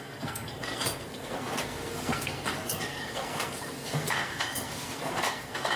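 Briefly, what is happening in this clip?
Empty glass wine bottles clinking and knocking against each other and the metal guides of a wine bottling machine, over the machine's steady running hum.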